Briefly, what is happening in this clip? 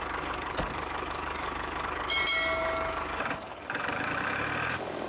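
Tractor engine running steadily with an even low pulse.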